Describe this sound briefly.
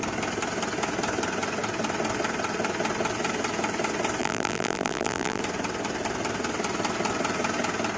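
Small electric gear motor of a home-made toy tractor running steadily as it pulls a loaded trolley through loose soil.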